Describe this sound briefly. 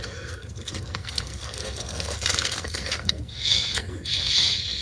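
Close-up chewing and crunching of a breaded chicken sandwich, with a few rustles of its foil wrapper, over a low steady hum.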